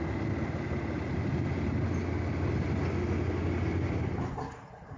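Passenger train running along the track, a steady low rumble with a faint steady whine above it. Near the end the sound cuts to a quieter, thinner one, followed by a short sharp knock.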